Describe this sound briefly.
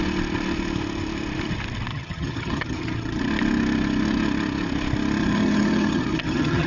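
Quad (ATV) engine being ridden over sand, heard from the rider's chest, revving up and down with scattered clicks and rattles.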